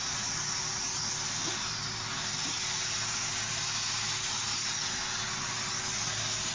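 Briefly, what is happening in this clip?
Air hissing steadily out of an inflated balloon through the bottle-cap nozzle of a CD balloon hovercraft; the escaping air forms the cushion the craft glides on.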